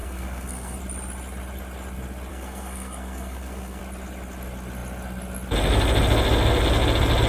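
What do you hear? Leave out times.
New Holland L85 tractor's diesel engine running steadily while driving a PTO-driven two-stage snowblower that throws snow.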